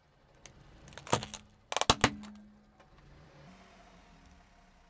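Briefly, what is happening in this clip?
A car tyre crushing a light bulb with a blue plastic casing.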